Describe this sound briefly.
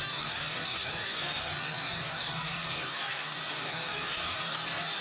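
Gptoys Aviax F2C toy quadcopter's electric motors and propellers buzzing steadily in flight, heard through its own onboard camera, with wind noise on the microphone.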